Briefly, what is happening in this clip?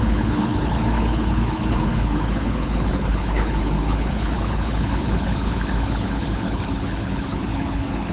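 Heavy machinery diesel engine running steadily.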